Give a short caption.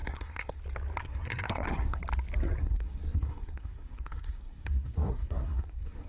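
Muffled underwater sound picked up through a camera housing: a steady deep rumble of water moving past, with irregular gurgles and crackling bubbles as a freediver swims with the speargun just under the surface.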